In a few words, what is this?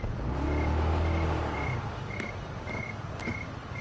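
cricket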